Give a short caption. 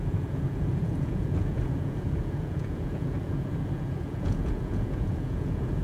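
Road and engine noise inside a moving car's cabin.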